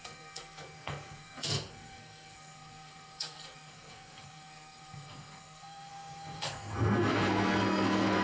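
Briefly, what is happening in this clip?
Light clicks and knocks of a bar being clamped in a lathe's three-jaw chuck.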